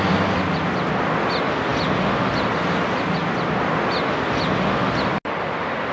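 Outdoor ambience: a steady rush with small birds chirping again and again in short, high calls. The sound drops out abruptly about five and a half seconds in, and a slightly quieter steady rush follows.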